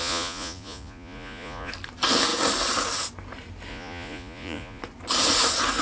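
A man slurping instant jjajang noodles (Chapagetti mixed with Shin Ramyun) from a bowl: three long, loud slurps, one at the start, one about two seconds in and one near the end.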